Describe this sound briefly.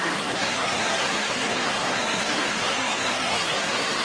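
Steady rain falling, an even hiss that holds throughout and grows slightly louder.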